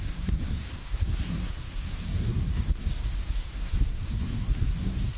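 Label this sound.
wind noise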